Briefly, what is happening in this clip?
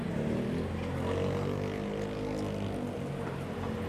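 Road traffic passing a roadside stall: a steady rumble of vehicles.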